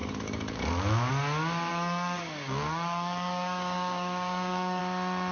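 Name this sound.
brush cutter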